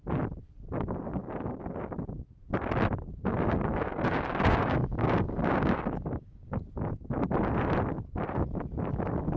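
Wind buffeting the camera microphone in loud, uneven gusts that swell and drop every second or so, strongest around the middle and again near the end.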